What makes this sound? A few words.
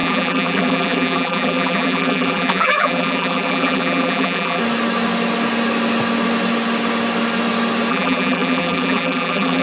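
hum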